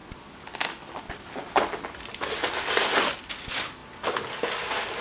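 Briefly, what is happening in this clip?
Rustling and crinkling from hands handling a leather chain bag.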